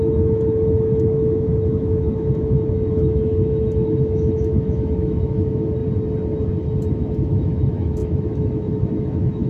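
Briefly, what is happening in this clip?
Steady cabin noise inside an Airbus A320-family airliner on its approach for landing: a dense rush of engine and airflow noise with a constant drone held at one pitch.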